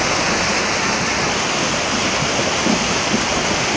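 Fast, deep floodwater rushing down a street in a steady, loud torrent of churning water noise.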